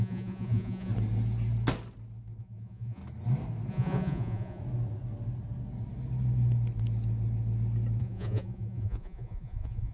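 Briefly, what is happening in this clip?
1969 Dodge Super Bee's 383 V8 running through its dual exhaust as the car is driven, heard from inside the car.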